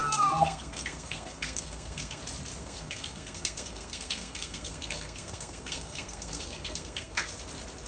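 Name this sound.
elk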